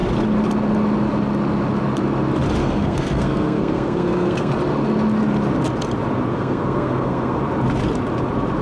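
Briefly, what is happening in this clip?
Car running along a winding road, heard from inside the cabin: steady engine and road noise.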